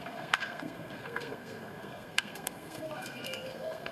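Open-air ballpark practice ambience: a steady background of distant voices, broken by two sharp cracks about two seconds apart. A short high-pitched call sounds near the end.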